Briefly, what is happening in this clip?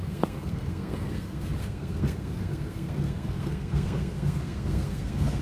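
Tram running along its line, heard from inside the passenger cabin: a steady low rumble with scattered short clicks and rattles.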